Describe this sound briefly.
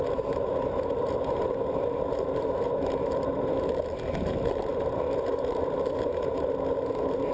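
Steady rush of wind and tyre noise from a road bike moving fast along a bridge's paved bike path, heard muffled through a handlebar-mounted GoPro housing.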